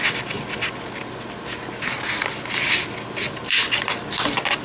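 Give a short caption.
A sheet of origami paper being folded and creased by hand.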